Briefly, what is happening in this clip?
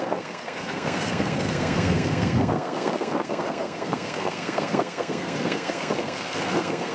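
Kubota DC-105X combine harvester running steadily as it harvests rice, its diesel engine and threshing machinery making a dense, continuous mechanical noise.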